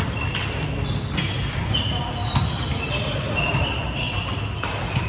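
Badminton rackets striking shuttlecocks in sharp, irregular clicks, with short squeaks of court shoes on the hardwood floor, echoing in a large gym.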